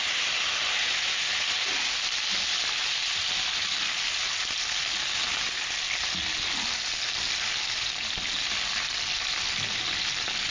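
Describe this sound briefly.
Flour-coated chicken pieces frying in hot oil in a nonstick pot: a steady sizzle, with a few scrapes and taps of a plastic slotted spatula against the pan.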